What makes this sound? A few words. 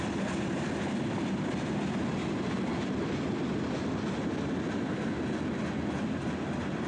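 freight train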